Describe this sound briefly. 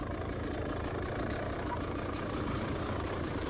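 Dirt bike engine running while riding down a rough wooded trail, with short bursts of throttle a few times.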